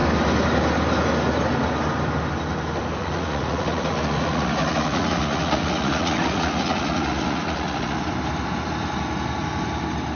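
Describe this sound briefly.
John Deere 8820 combine's diesel engine idling steadily.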